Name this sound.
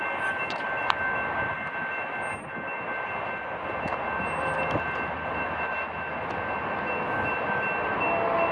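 crossing bell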